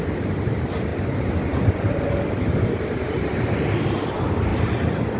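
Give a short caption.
Steady city road traffic: vans, cars and a bus driving past, with a few short clicks here and there.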